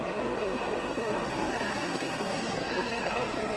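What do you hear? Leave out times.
Subway train running through the station with a steady rumble.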